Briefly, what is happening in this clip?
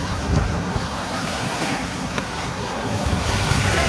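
Surf washing onto the beach, with wind buffeting the microphone.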